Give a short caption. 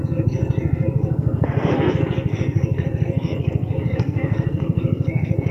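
An engine running steadily at idle nearby, a fast even throb with a held low hum.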